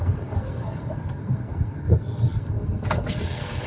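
Steady low rumble of road and engine noise inside the cabin of a moving car, with a short burst of hiss a little after three seconds in.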